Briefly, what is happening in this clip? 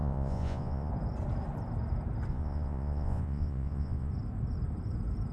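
A cricket chirping in a steady, even rhythm over a low background hum.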